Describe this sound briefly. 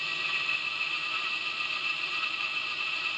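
A 2x72 belt grinder running a fine Scotch-Brite surface conditioning belt, with a steady high whine, while the flats of a steel knife blade are ground against the belt at the flat platen.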